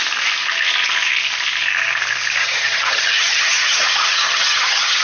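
Breaded pork schnitzel frying in plenty of hot oil in a pan: a steady sizzle with fine crackling.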